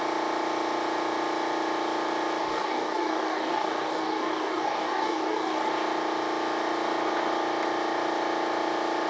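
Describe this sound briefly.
Steady machine hum made of several held tones over a hiss, unchanging in level.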